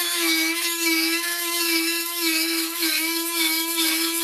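Dnipro-M MG-12 cordless 12 V rotary tool running at speed with a sanding drum pressed against wood: a steady high motor whine that wavers slightly in pitch under the load. A short click comes near the end.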